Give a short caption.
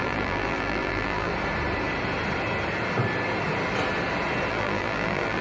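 Animal-fat rendering line machinery running: electric motors, gear drives and agitators make a loud, steady, dense mechanical din.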